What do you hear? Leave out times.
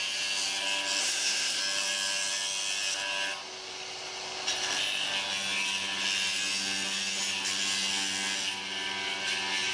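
Makita angle grinder with a Bisazza glass-mosaic blade, running slowed down, the low speed used to cut glass tile cleanly without chipping.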